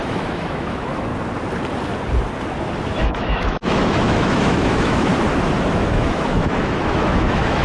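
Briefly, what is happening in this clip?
Rushing whitewater of river rapids, a loud, steady hiss of moving water.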